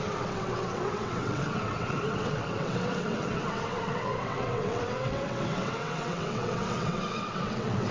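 Stunt cars and motorcycles revving hard while spinning their tyres in smoky burnouts and drifts on pavement, with continuous, wavering tyre squeal.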